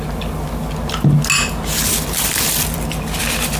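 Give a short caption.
Close-miked mukbang eating sounds of crispy roast lechon: chewing and handling the pork by hand, with scattered clicks and light clinks and a few brief crackly bursts, over a steady low hum.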